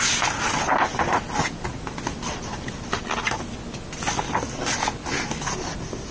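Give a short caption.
Paper pages of a softcover picture book being turned and handled: faint rustling.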